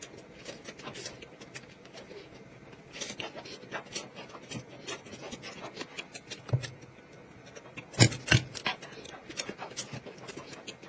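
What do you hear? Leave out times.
Close-up eating sounds: quiet chewing and mouth noises from someone eating a soft bun, with scattered small clicks and taps.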